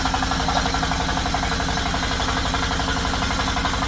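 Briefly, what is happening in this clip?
Diesel engine of a small hydraulic water-well drilling rig running steadily, with a few sharp knocks as the drill pipes are handled and taken out of the borehole.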